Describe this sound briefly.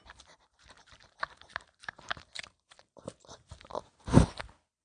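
A Maltese dog chewing food taken from a spoon.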